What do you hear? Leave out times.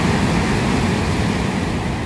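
Ocean surf.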